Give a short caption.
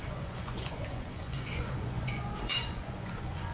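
Metal spoon clinking and scraping against a plate while eating: a few light clicks.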